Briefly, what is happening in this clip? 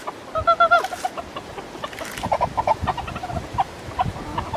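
Chickens clucking.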